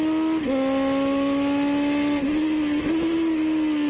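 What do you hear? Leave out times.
Legends race car's Yamaha four-cylinder motorcycle engine at racing speed, heard from inside the cabin. The revs climb and fall with the track.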